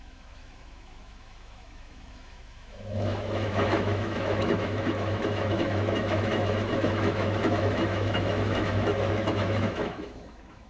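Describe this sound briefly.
1985 Indesit 822 front-loading washing machine on its wash tumble.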